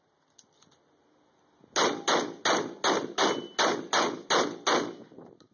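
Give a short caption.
Shotgun firing: a pair of shots, another pair, a single shot.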